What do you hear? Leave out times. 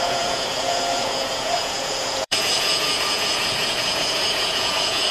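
Steady hiss from a Gauge 1 model narrow-gauge steam train running on the layout.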